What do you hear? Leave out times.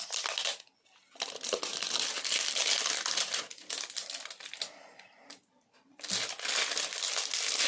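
Clear plastic shrink wrap crinkling and tearing as it is pulled off a pair of aerosol deodorant cans. It comes in several bursts of rustling.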